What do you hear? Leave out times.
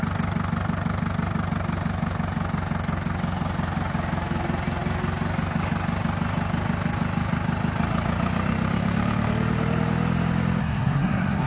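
1962 Fordson Super Major tractor's four-cylinder diesel engine running steadily while the tractor is driven, a low, rapid pulse of firing strokes.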